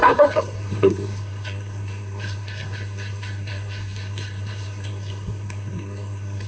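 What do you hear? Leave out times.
People eating rice and meat with their fingers: faint scattered clicks and ticks of hands on plates and chewing over a steady low hum.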